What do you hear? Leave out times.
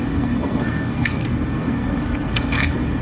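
A few faint metallic clicks as long-nose pliers work a part against an aluminium e-bike motor controller casing, over a steady low hum.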